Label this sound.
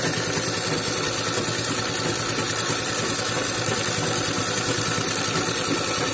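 sewing machine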